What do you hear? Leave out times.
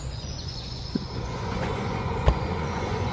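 Small songbirds chirping repeatedly.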